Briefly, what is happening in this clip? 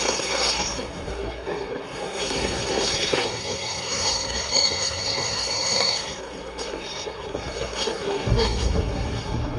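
Train wheels squealing against the rails as a train moves through the station, with several high-pitched squeal tones held over a rolling noise.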